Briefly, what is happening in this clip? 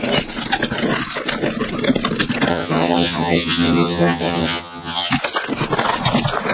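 Cardboard packaging being opened by hand: box flaps pulled apart and folded back, with continuous rustling, scraping and many small knocks and clicks.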